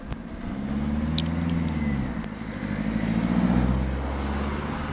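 A motor vehicle's engine passing close by, its note rising and falling twice and loudest about three and a half seconds in.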